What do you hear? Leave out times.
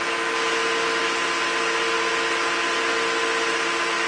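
Tensile testing machine running steadily as it pulls a steel test bar under load: an even hum with a few held tones over a hiss.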